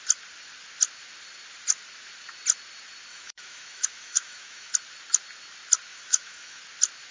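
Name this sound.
bat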